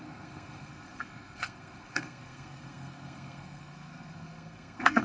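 Large plastic toy building blocks knocking and clicking as they are handled: two light clacks, then a quick cluster of louder knocks near the end, over a low steady hum.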